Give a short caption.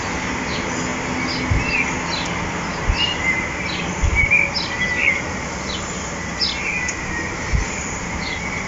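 Small birds chirping and calling intermittently over a faint steady background hiss, with a few soft low bumps.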